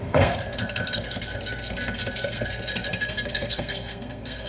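A single sharp clack about a third of a second in, then a small whisk stirring melted butter and hot sauce in a small bowl: a light, steady run of small ticks and scrapes against the bowl.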